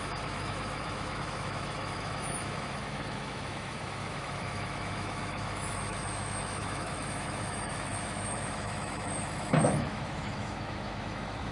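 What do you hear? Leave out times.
Caterpillar 3126 inline-six turbo diesel in a Freightliner FL80 truck running steadily.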